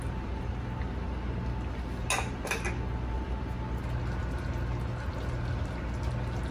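Kitchen handling sounds over a steady low hum: lemon juice poured into a stainless steel skillet of raw chicken thighs, and two sharp clicks of kitchenware close together about two seconds in.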